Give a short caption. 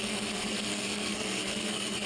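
Hexacopter's six electric motors and propellers whirring steadily in flight, heard up close from the camera mounted on the craft.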